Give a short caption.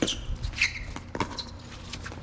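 Pickleball rally: a long run of sharp pops from paddles striking the plastic ball and the ball bouncing on the court, coming irregularly, sometimes in quick volleys.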